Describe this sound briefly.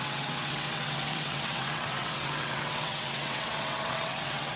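Wood chipper's engine running steadily at working speed while branches are fed through it.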